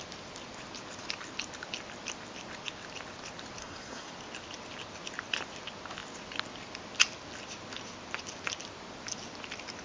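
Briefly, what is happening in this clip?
Ragdoll cat eating crushed dry cat food softened with hot water from a stainless steel bowl: a steady run of quick, irregular chewing clicks and crunches.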